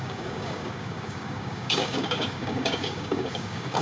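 Black plastic garbage bag crinkling and rustling as a long-tailed macaque pulls at it and rummages through it, in sharp irregular crackles starting about two seconds in.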